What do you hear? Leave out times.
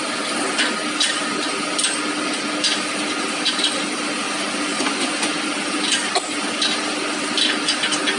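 Irregular metal clicks and taps from the sanding-belt tensioner adjuster of a CD grinding machine being turned by hand to raise and tighten the belt, over a steady hum.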